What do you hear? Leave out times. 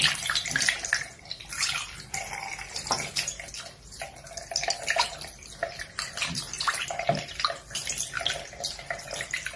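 Bathroom sink tap running in a thin stream, water splashing and dripping irregularly as it pours over a small wet animal and a hand into the basin.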